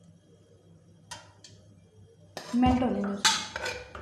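Kitchen utensils clinking against dishes: a couple of light clinks, then a louder clatter of metal and crockery near the end.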